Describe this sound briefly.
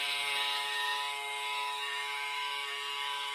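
Electric hair clipper running continuously with a steady buzzing hum.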